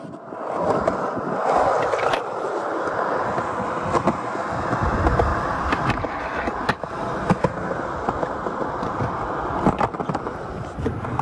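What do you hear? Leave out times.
Skateboard wheels rolling on concrete, a steady rumbling hiss. It is broken by many sharp clacks of the board popping, landing and striking ledges and boxes.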